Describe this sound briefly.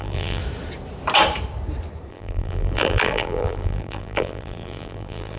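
A dozen or so irregular sharp clicks and knocks of steel hardware being handled as the eccentric cam bolt and cam washer are fitted into the front lower control arm mount of a Toyota 4Runner.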